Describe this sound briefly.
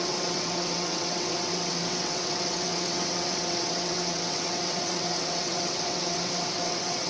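Steady drone of an 8-ton fully hydraulic forging hammer and its hydraulic system idling, with a few held tones and a hiss.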